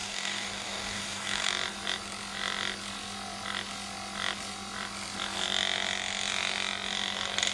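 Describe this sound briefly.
Magnessage handheld vibrating magnetic massager buzzing with a steady low hum, pressed against a cat's fur.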